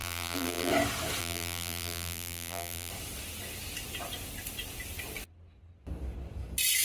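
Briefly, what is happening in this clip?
String hoppers deep-frying in hot oil in a small iron wok, a steady sizzle, with a few sharp clinks of a metal strainer ladle against the pan.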